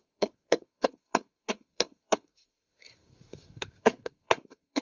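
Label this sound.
hammer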